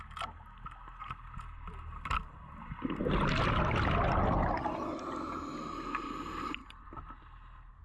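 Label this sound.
scuba bubbles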